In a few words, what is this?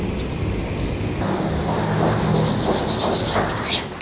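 hand sanding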